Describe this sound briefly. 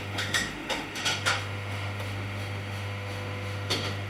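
Samsung Eco Bubble front-loading washing machine running with a steady low hum as the drum turns the laundry.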